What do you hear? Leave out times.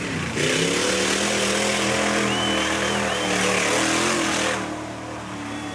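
Chevy pickup's engine revving hard through a mud pit, its pitch climbing and falling again and again as the throttle is worked.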